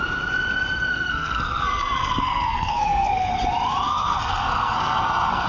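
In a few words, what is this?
siren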